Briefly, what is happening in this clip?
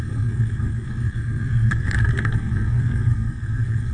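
Steady rumble of wind over the microphone and tyre noise from a bicycle rolling fast downhill on a forest road, with a few brief rattles from the bike.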